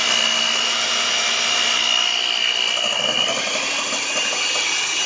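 Electric stand mixer running steadily at speed, its beaters whipping egg whites in a stainless steel bowl toward stiff peaks, with a constant high motor whine that dips slightly in pitch about three seconds in.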